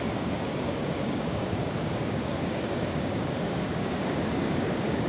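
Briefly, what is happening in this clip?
Ocean surf washing onto a sandy beach, a steady even rush of noise.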